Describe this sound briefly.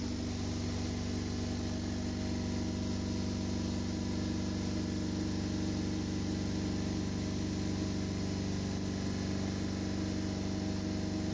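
Home-built air compressor made from an FSO 1.6 four-cylinder engine block, driven by an electric motor, running steadily.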